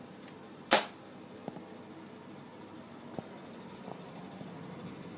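A slice of buttered toast dropping off a worktop edge onto carpet: one short, sharp sound about half a second in, followed by a few faint ticks.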